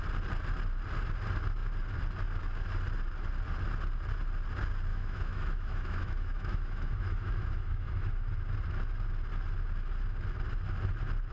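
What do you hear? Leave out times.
Steady rush of wind and tyre noise picked up by a camera mounted on the outside of a moving Audi A3, with a deep rumble of wind buffeting the microphone.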